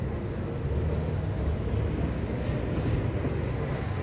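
A vehicle's engine running steadily under way, a continuous low droning rumble.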